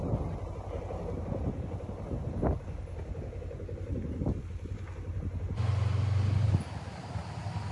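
Wind buffeting the microphone over a small motorbike engine running, heard from a moving motorbike. A couple of brief knocks come about two and a half and four and a half seconds in, and the sound changes abruptly about five and a half seconds in.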